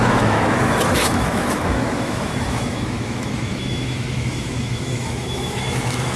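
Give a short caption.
A motor vehicle passes by outdoors.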